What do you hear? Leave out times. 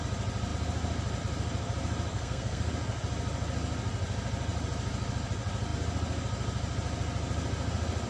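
Motorcycle engine idling steadily, with no revving.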